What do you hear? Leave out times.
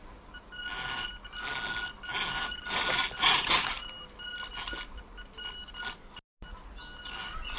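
Two-wheeled balancing robot's small geared DC motors whirring in quick back-and-forth bursts as the robot oscillates, trying to stay upright on only rough P-gain tuning.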